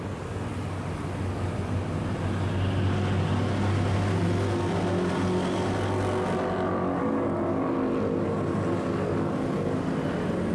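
Road traffic: a coach's diesel engine pulling away, its low hum fading over the first half, then the engines of passing cars, motorcycles and a truck.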